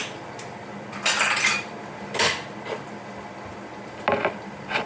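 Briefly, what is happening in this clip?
Household objects being handled.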